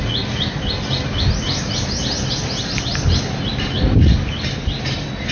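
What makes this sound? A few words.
bird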